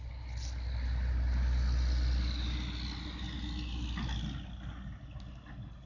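A motor vehicle driving past on the road. A deep engine rumble swells to its loudest one and a half to two and a half seconds in, with a high whine that falls in pitch, then drops away about four and a half seconds in.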